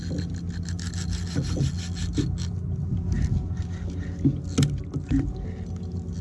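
Spinning reel being cranked to bring in a hooked fish on a hard-bent rod: a rough, rhythmic grinding whir with rapid clicks. A few louder knocks come around four to five seconds in.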